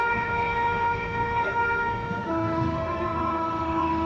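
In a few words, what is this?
train horn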